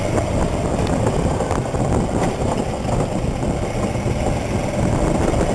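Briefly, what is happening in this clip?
Golf cart driving, with a continuous rumble and rattle from its wheels rolling over a wooden boardwalk.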